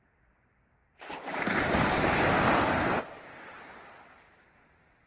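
Waves washing onto a sandy beach in the wind. About a second in, a loud rush of noise starts abruptly, lasts about two seconds and cuts off sharply, then the surf fades back to a low hiss.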